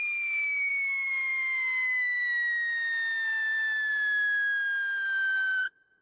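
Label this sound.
firework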